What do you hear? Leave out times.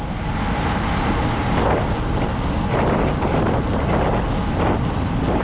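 Steady, loud wind rumble buffeting the microphone of a camera moving at bicycle-race speed.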